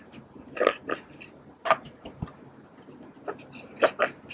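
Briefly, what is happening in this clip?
A small spatula scraping and digging pressed eyeshadow out of a palette's pans, giving an irregular run of crisp clicks and scratches.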